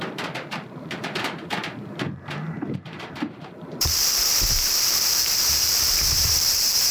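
Wet woodland after rain: irregular drips and light clicks, with a low cooing call among them. About four seconds in the sound changes abruptly to a steady hiss under a constant high insect drone.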